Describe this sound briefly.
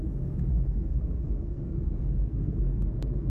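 Steady low rumble of a vehicle on the move: engine and road noise heard from on board.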